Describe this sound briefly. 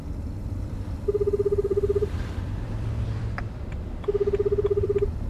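A phone call being placed.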